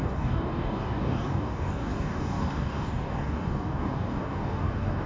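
Steady low rumbling noise with no speech, with a few faint short high chirps about half a second in.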